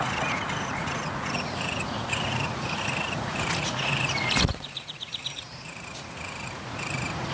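Downy woodpecker nestlings begging: short raspy calls repeated about three a second. A sharp knock comes just before the midpoint, followed by a quick run of ticks.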